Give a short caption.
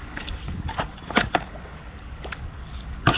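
Footsteps splashing through shallow water on wet sand.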